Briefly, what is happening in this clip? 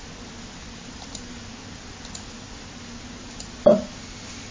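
Computer mouse clicks.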